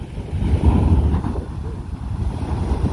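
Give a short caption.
Wind buffeting the microphone over the steady rushing of Beehive Geyser's erupting water column.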